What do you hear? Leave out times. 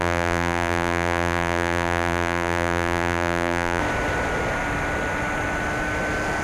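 Brushless electric motor and 9x6 propeller of a Bixler 2 RC plane running in flight, heard from the plane itself: a steady motor whine under heavy wind rush.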